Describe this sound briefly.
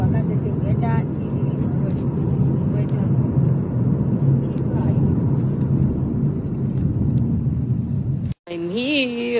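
Road and engine noise inside a moving car's cabin: a steady low rumble that swells and eases, with indistinct voices beneath it.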